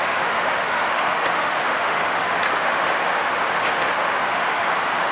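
Steady background hiss with a few faint, light clicks as a Canon 60D DSLR body is handled.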